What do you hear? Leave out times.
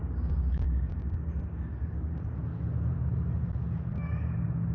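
Kittens giving a few short, high meows.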